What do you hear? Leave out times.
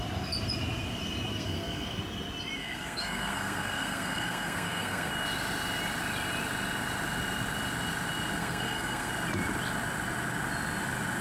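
A DART 8100-class electric multiple unit running away down the line.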